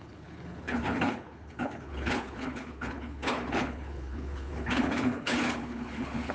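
Metal wrench clicking and knocking on the fittings of a truck's hydrovac brake booster, over a steady low hum.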